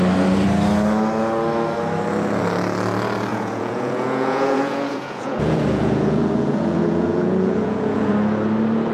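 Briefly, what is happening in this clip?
Historic racing car engines running at full throttle as the cars pass trackside, their pitch rising and falling.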